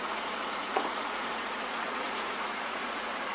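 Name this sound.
frying pan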